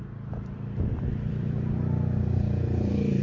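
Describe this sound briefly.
Sport motorcycle passing close by.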